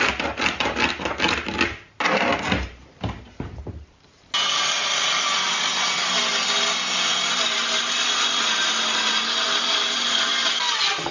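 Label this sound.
circular saw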